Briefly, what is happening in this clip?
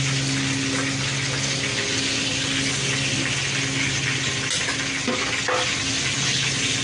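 Steady rain mixed with food sizzling in a frying pan on a Firebox camp stove, a continuous even hiss.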